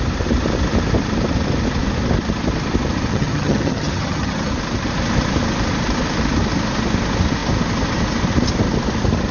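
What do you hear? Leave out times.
Kia Bongo truck's diesel engine idling steadily, heard close up with the engine bay open.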